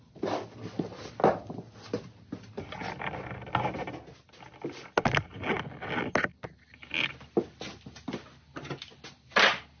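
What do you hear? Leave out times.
Irregular knocks, clicks and short scraping sounds of wooden cabinet drawers and drawer fronts being handled, pushed and slid, sped up to double speed.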